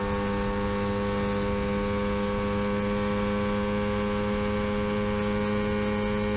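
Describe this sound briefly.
Lambretta GP125 SIL scooter's single-cylinder two-stroke engine at full throttle, its pitch climbing as it accelerates.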